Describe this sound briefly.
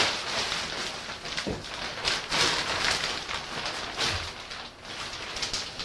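Irregular rustling and crackling noise close by, swelling and fading in uneven pulses.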